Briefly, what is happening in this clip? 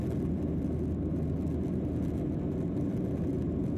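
Steady low drone of a Boeing 737-700 in the climb after takeoff, heard inside the cabin: its CFM56-7B turbofan engines and the rush of air over the fuselage.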